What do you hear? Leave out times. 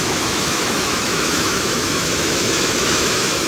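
Ocean surf: waves breaking and washing up onto the shore in a continuous rush.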